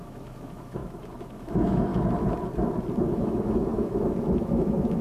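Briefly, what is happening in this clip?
Thunder from a severe thunderstorm.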